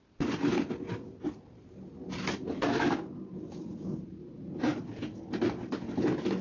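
Hands handling a cardboard box and a plastic IPL hair-removal handset: a string of light knocks, taps and rubbing as the handset is lifted and set back into the box's insert, over a steady low hum.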